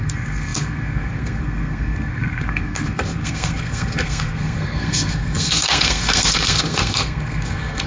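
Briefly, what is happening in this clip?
Paper sticker sheets being handled and stickers peeled off them: two short spells of crackly rustling and crinkling, over a low steady hum.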